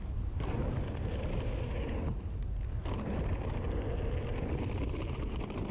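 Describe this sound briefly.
Mountain bike descending a dirt flow trail at speed: a steady low rumble of wind buffeting the microphone, mixed with tyre and trail noise.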